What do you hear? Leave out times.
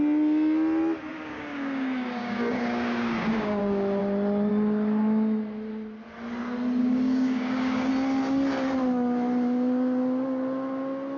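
VW Scirocco hillclimb race car of the up-to-2000 cc class, its engine revving hard under full throttle. The pitch climbs through each gear and drops at each shift, about a dozen times, with the sound easing off briefly a few times.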